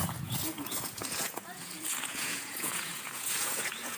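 Scattered rustles and light taps of hands and feet on dry leaf litter on bare ground, with a brief low murmur of voice at the start.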